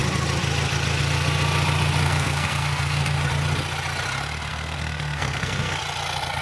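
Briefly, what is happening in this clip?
Off-road 4x4's engine running at low, steady revs.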